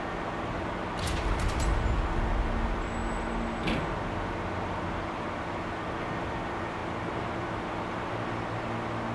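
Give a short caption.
A steady droning hum with low humming tones, like machinery running.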